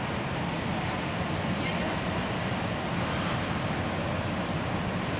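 Steady rink ambience: a low, even rumble of arena room noise with indistinct voices of people at the boards.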